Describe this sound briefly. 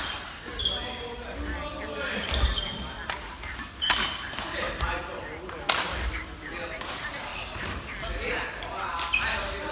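Badminton rackets striking shuttlecocks in rallies, heard as many sharp clicks, together with footsteps and shoes on the wooden court floor, echoing in a large sports hall.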